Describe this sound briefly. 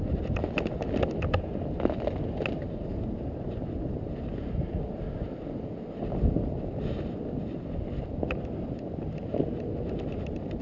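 Fat bike being ridden through snow: a steady low rumble from the wide tyres and bike.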